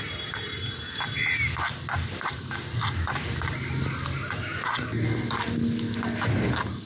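Small metal spoon clinking and scraping against a miniature aluminium pan while stirring onions in oil, heard as a string of light, irregular ticks.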